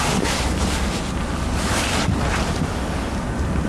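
Wind rumbling on the microphone, with the soft scraping of a plastic sled lid sliding over snow.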